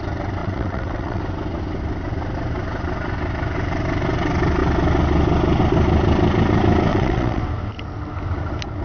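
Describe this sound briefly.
BB 203 diesel-electric locomotive hauling a passenger train, its engine running under power with a steady low drone as it approaches.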